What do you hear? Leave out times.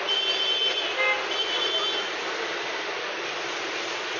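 Busy street junction traffic: motorcycles and cars running.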